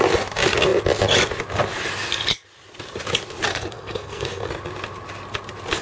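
Razor blade cutting open a polystyrene foam box while hands handle it: scratchy cutting, rubbing and crackling of the foam. The sound breaks off suddenly for a moment about two seconds in.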